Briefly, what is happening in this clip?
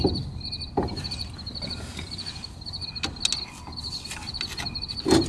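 Metal clicks, scrapes and knocks as a screwdriver forces the inner brake pad into the spring clips of a 2005 Ford Focus front brake caliper. The knocks come irregularly.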